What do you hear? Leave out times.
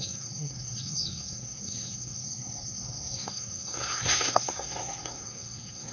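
Steady chorus of insects, shrill and continuous with a fine pulsing texture.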